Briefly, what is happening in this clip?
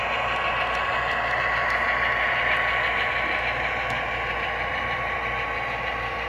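Model diesel switcher locomotive's DCC sound decoder playing a diesel engine running steadily through the model's small speaker as it pulls slowly.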